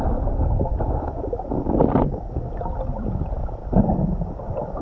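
Muffled rush of river current picked up underwater, a steady low noise with a couple of short knocks, about two seconds in and again near four seconds.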